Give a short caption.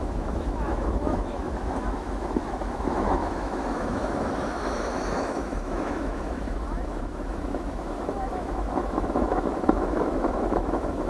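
Steady rushing noise of skiing downhill: skis sliding over groomed, packed snow, mixed with wind on the microphone.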